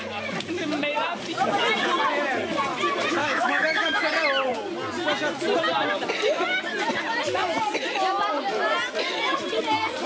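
A group of children's voices chattering and calling out over one another, many at once, so that no single voice stands out.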